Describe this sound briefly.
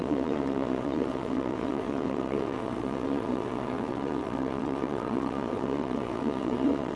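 Air-driven aquarium sponge filter bubbling steadily, a low, even rush of rising bubbles with a faint steady hum underneath.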